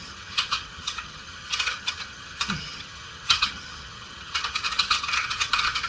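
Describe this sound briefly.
Computer keyboard being typed on, in short bursts of keystrokes with brief pauses.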